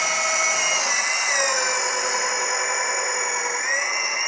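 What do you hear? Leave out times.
DeWalt right-angle drill running at its high 1200 RPM setting, boring an auger bit through a wooden stud plate: a steady motor whine that sags as the bit bites.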